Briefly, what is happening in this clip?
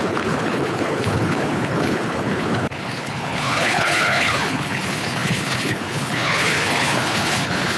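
Steady wind blowing through woodland.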